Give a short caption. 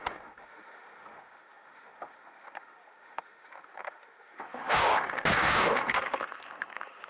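Sea water sloshing and splashing around a kayak as it is paddled through choppy water and surf.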